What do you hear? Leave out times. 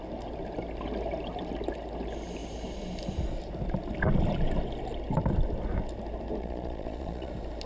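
Scuba diver breathing through a regulator, heard underwater through a camera housing.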